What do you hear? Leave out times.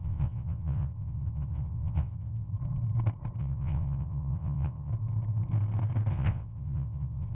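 Kahuna Creations 48-inch longboard's wheels rolling on asphalt, a steady low rumble carried through the deck, with scattered clicks and knocks from bumps and grit on the path.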